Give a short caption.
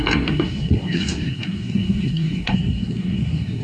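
Fishing tackle being handled: scattered light clicks and ticks.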